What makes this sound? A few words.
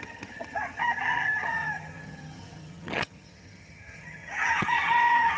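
rooster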